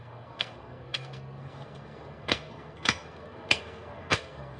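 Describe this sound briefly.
Bolo machete chopping.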